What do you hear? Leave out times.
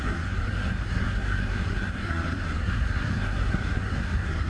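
Steady drone of a light aircraft's engine heard on board, running at a constant pitch and level with no change in power.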